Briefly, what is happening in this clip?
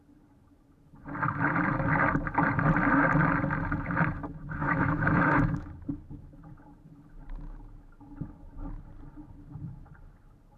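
Rushing wind-and-water noise on a mast-mounted camera of a small sailing dinghy under way, coming in irregular loud surges with quieter spells between.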